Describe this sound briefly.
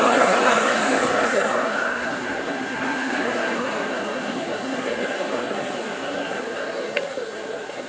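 Ultenic D5s Pro robot vacuum running on thick carpet: a steady motor hum under a whirring brush and suction noise.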